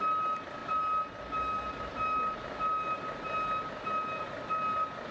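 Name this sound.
reversing alarm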